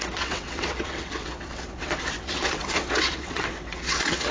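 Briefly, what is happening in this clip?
Packaging of a cardboard Pokémon card collection box being torn open and crinkled by hand.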